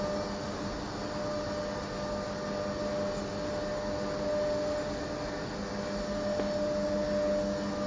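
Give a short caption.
Müller Martini Tigra perfect binder running: a steady mechanical drone of several constant hum tones under a hiss.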